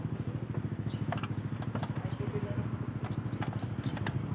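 A small motorcycle engine idling steadily with a fast, even pulse, with a few sharp clicks and taps of parts being handled.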